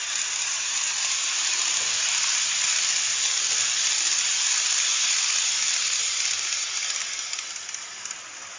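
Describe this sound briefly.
N-scale model train running on plastic track: a steady hiss of wheels and motor.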